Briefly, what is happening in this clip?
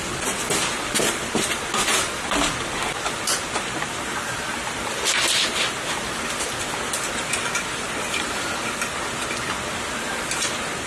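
A hand-cranked coil-winding machine and its plastic winding form being worked while rewinding a pump motor's coils: scattered light clicks and knocks as the wire and form are handled.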